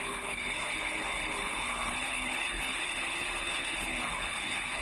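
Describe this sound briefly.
Dirt-track race car's V8 engine running at racing speed, heard from inside the cockpit over heavy wind and chassis noise.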